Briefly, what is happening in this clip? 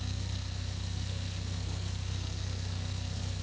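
Twincharged Toyota twin-cam four-cylinder engine idling steadily, with a high whine running over the idle.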